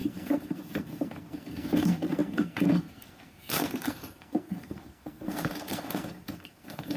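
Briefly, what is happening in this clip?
Clear plastic bag crinkling and rustling as parts are pulled out of a plastic hose reel case, with scattered clicks and knocks of hard plastic being handled.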